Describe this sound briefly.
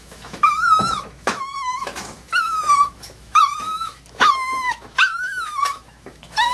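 Maltese dog whining.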